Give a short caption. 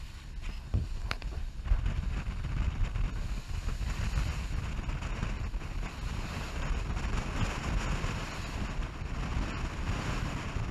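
Wind buffeting the microphone: a steady rushing noise with a deep rumble.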